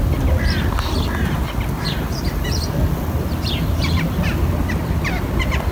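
Birds chirping outdoors: many short calls that slide down in pitch, scattered throughout, over a steady low rumble.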